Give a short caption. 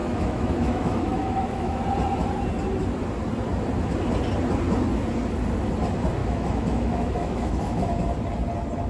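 JR Kyushu 883 series electric train pulling out and passing close by: rolling wheel-and-rail rumble with a motor whine that climbs in pitch as it gathers speed.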